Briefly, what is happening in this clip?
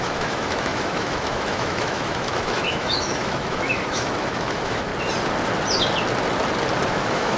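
Steady rain falling on corrugated metal roofing, with a few short bird chirps scattered through it.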